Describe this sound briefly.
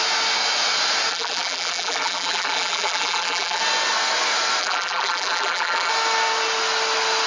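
Handheld router with a flush-trim spiral bit running at full speed, trimming the glued top edge of an MDF cabinet flush with the sides, with a steady high whine.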